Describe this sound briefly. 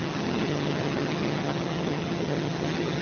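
Swollen River Nene floodwater rushing and churning, a steady roar of fast-flowing water, with wind buffeting the microphone.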